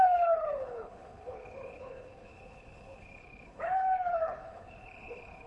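A dog howling: two short howls about four seconds apart, the first sliding down in pitch and the second rising then falling. Faint high chirping of insects carries on underneath.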